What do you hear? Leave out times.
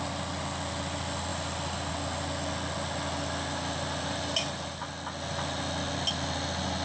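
Tractor engine running steadily as it works a Vogel & Noot Arterra with a ProfiDrill 300 seed drill.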